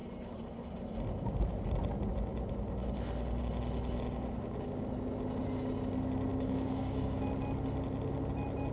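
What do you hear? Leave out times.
Semi-truck cab at highway speed: the diesel engine drones steadily under road noise, its pitch shifting slightly.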